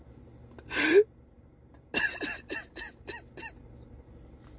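A man crying: a sharp, gasping sob about a second in, then a run of short, broken sobbing breaths.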